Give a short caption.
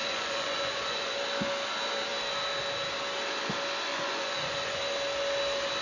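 Bissell CrossWave 1785A wet-dry vacuum mop running steadily as it is pushed over a hardwood floor: an even rushing sound of suction with a steady motor whine.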